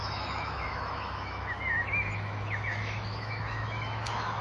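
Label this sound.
birds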